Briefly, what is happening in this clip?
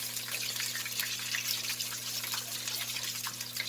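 Pork hock deep-frying in a pan full of hot oil, crackling and sizzling steadily as the skin crisps, with a steady low hum underneath.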